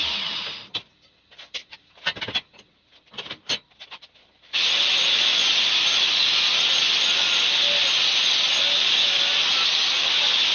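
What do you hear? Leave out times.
Handheld angle grinder grinding a steel tube frame, a loud steady grind with a whine that wavers as the disc is loaded. A few light clanks of handling come first.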